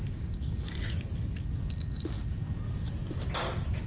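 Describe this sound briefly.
A person eating grated raw carrot with a fork.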